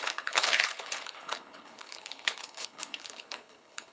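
Plastic Lego minifigure blind bag crinkling as it is torn open, densest and loudest in the first second, then lighter crinkles and small clicks as it is handled, with a sharper click near the end.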